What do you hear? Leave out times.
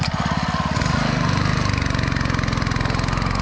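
A few faint clicks and splashes.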